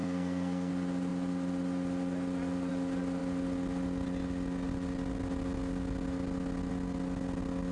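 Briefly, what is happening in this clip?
Motorboat engine running steadily at speed, loud and holding one even pitch.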